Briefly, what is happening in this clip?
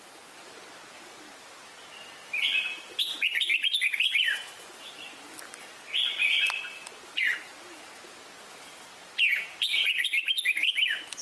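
Red-whiskered bulbul singing.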